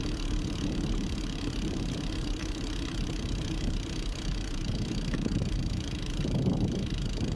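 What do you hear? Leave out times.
Mountain bike coasting on asphalt without pedalling.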